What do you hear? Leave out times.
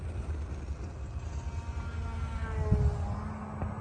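O.S. 15 LA glow engine of a small balsa RC plane flying overhead.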